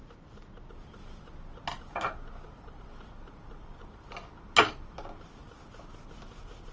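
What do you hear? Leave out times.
Paper towel rubbing vegetable oil into a leather knife sheath and over a bamboo cutting board: a soft, steady rubbing and wiping.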